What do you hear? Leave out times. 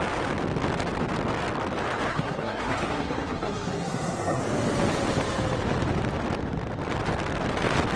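Twin-engine wide-body jet airliner on final approach passing low overhead, its engines a steady rush, with a faint whine dropping in pitch as it goes over. Strong gusty wind buffets the microphone throughout.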